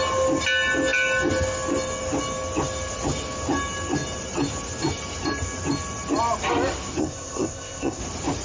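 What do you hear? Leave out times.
Mason Bogie 0-6-4T steam locomotive heard from the cab.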